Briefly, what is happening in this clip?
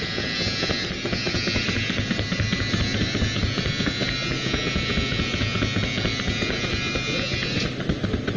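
Percussive chopping massage.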